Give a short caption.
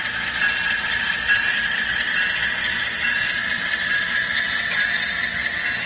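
HO-scale model freight cars rolling past on the track: a steady, light metallic rolling clatter of small wheels on rail, with a few faint clicks.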